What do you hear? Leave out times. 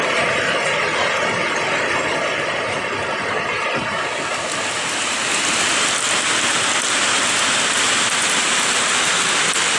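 Steady rain falling on leaves and roofing.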